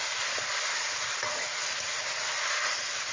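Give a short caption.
Seasoned goat meat sizzling steadily in hot curried oil in a metal pot as it is stirred, with a few light knocks of the spoon against the pot.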